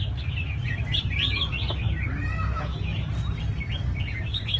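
Many caged red-whiskered bulbuls singing together: dense, overlapping chirps and warbled phrases, over a steady low rumble.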